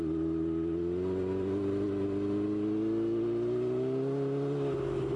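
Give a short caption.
BMW S1000XR's inline-four engine under way.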